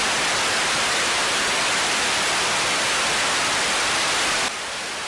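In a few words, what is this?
static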